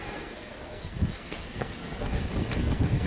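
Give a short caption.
Wind rumbling on the action-camera microphone while a full-suspension mountain bike rolls along a forest singletrack, with scattered small clicks and rattles from the tyres and bike.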